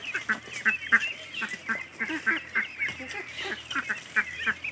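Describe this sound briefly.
A flock of ducks and ducklings calling: many short, overlapping high peeps with some lower calls mixed in.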